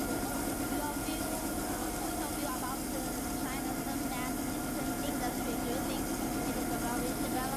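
Small driverless street sweeper running with a steady mechanical hum, its side brushes lowered onto the road.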